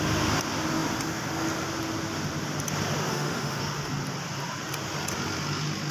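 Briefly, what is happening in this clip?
A vehicle engine running with steady traffic noise, under scattered light metallic clicks of a wrench and pliers working a car battery's negative terminal clamp.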